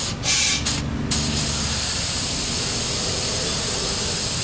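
Compressed air hissing at the air valve of a reverse osmosis storage tank whose rubber bladder is blown up into a dome. Two short, loud spurts of hiss come in the first second and a half, then a steady hiss.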